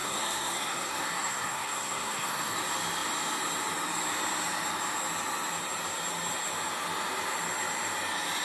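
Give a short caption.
Handheld heat gun blowing steadily over wet acrylic pour paint, heating the surface so that cells rise and open.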